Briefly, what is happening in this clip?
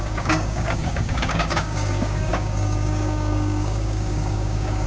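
JCB 3DX backhoe loader's diesel engine running steadily under digging load, with irregular knocks, clanks and cracks from the backhoe bucket tearing into soil and roots around a tree stump.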